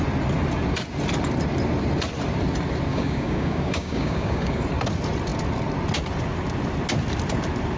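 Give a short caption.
Irregular sharp knocks and clanks of a firefighter's hand tools prying apart a burned car's dashboard and steering column, over a steady low rumble.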